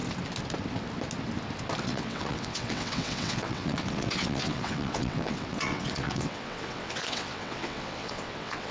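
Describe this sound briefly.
Wood fire crackling in a small wood stove, with many scattered sharp pops.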